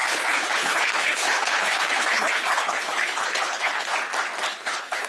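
Audience applauding: a room of people clapping steadily, thinning out near the end.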